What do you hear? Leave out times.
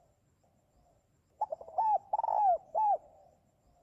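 Female spotted dove cooing.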